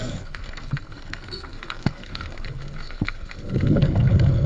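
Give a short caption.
Scuba diver breathing through a regulator underwater.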